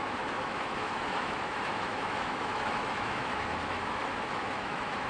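Heavy rain pouring onto a wet street, a steady hiss of drops splashing on the road and puddles. A low vehicle engine rumble comes in near the end.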